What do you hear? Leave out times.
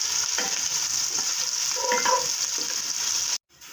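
Sliced onions sizzling in hot oil in a non-stick pot, stirred with a wooden spatula.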